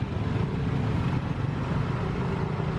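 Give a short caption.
Loud, steady rumble of passing vehicles.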